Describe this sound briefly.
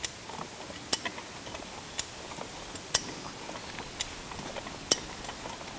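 A Hi-Lift farm jack being worked by hand, one sharp metal clack per handle stroke.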